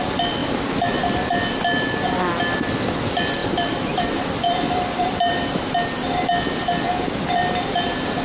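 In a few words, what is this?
sheep bell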